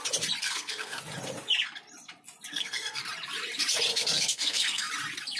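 Budgies chirping and squawking faintly in short, irregular calls, a little louder about three and a half seconds in.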